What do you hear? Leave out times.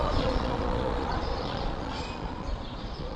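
Birds chirping over faint outdoor background noise, fading out steadily to silence.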